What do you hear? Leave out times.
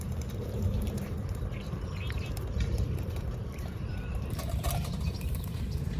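Wood fire crackling in a camping fire pit: faint, irregular pops and snaps over a low steady rumble.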